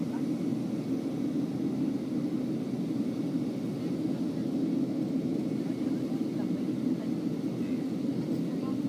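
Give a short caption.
Steady cabin roar of a Boeing 737-800 in flight, heard from a window seat over the wing: the hum of its CFM56 turbofans and the rush of air over the fuselage, unchanging throughout.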